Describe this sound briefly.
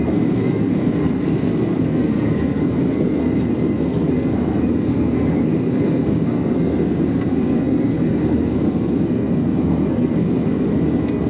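Boeing 737-800's CFM56 jet engines and airflow heard inside the passenger cabin during the climb after takeoff: a steady deep rushing drone with a faint, thin high tone running above it.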